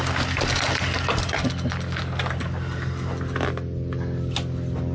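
Lectric 3.0 e-bike pulling away over gravelly pavement: a cluster of sharp clicks and crunches from its fat tyres and drivetrain in the first two seconds, then fading, leaving a steady low hum.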